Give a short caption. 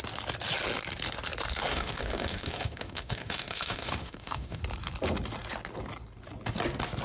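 Foil wrapper of a Pokémon trading-card booster pack crinkling and tearing as it is opened by hand.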